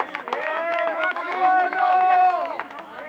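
Several voices shouting across a rugby pitch, some calls held long, with scattered sharp clicks or knocks among them.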